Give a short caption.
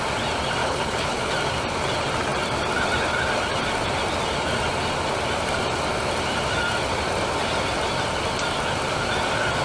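Steady road, tyre and engine noise from a Temsa Maraton coach cruising on a motorway, with an even rush and no changes.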